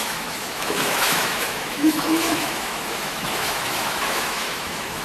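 Pool water splashing and lapping as a swimmer strokes and kicks on her back.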